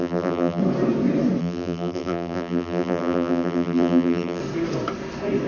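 Indistinct voices murmuring in the background, with a few faint short clicks.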